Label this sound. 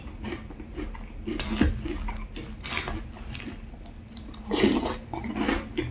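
chewing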